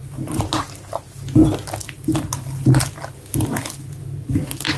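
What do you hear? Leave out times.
Freshly made green slime being kneaded and squeezed by hand in a glass bowl.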